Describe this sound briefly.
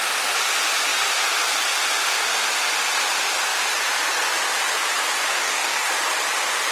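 Waterfall pouring down a rock face onto rocks and a shallow pool: a steady, even rush of water with little low rumble.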